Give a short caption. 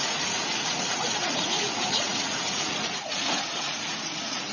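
Steady rushing of water spouts pouring from a wall into a shallow pool, with a child's splashing as he slides in and wades through the water.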